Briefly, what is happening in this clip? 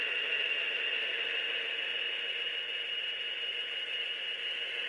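Sound decoder in an HO-scale model diesel locomotive playing its diesel engine sound through the model's small speaker.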